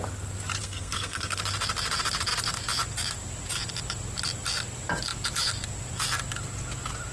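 Hand wrench working a hydraulic hose fitting on a backhoe: a quick run of metallic clicks for about two seconds, then scattered clicks and scrapes.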